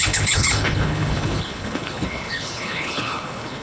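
Short-tailed field vole giving a rapid run of five or six sharp, very high squeaks in the first second. The call is the kind that field voles give when defending their territory, likened to a child's squeaky toy.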